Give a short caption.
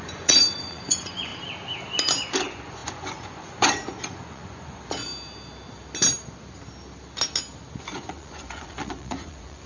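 Steel T-handle wrenches clinking against each other and against a concrete floor as they are pulled from the jug toolbox's holder and laid down: a dozen or so sharp metallic clinks, some with a short ring.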